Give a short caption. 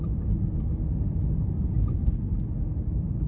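A vehicle on the move.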